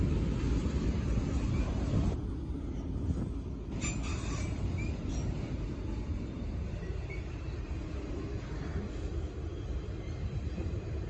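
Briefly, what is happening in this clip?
Freight train rolling past: a steady low rumble of railcars and wheels on the rails, with scattered sharp clanks and clicks.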